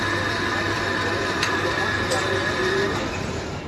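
Electric sev extruder machine running steadily with a constant motor hum, pressing dough strands into a kadhai of hot frying oil, which sizzles. There is a sharp click about one and a half seconds in, and faint voices underneath.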